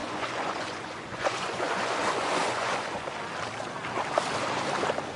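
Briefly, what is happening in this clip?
Small sea waves washing onto a sandy beach, with wind on the microphone.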